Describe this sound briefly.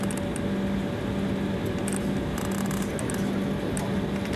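Steady cabin noise inside an Embraer E190 rolling along the runway after landing: engine and airflow noise with a low, steady hum underneath.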